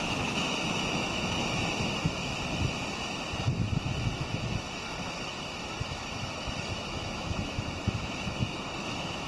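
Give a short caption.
Atlantic surf washing and breaking over seaweed-covered rock ledges, a steady churning rush of water, with wind rumbling on the microphone.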